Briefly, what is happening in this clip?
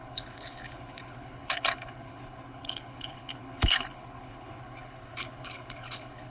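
Small hard objects knocking and clicking together in irregular clusters.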